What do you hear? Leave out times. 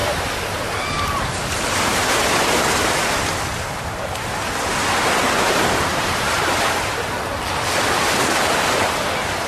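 Small ocean waves breaking and washing up a sandy beach.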